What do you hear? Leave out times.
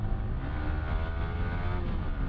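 Yamaha sport bike engine running under way in traffic.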